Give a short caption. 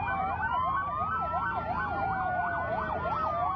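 Several emergency-vehicle sirens from ambulances and airport fire trucks sound together.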